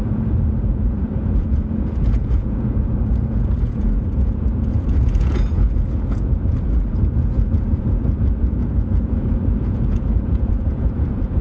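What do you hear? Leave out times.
Steady low road and engine noise of a car driving, heard from inside the cabin.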